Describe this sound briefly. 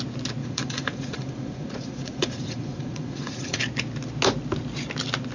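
Trading-card pack wrappers being torn and crinkled and cards handled on a tabletop, heard as scattered sharp clicks and rustles over a faint low steady hum.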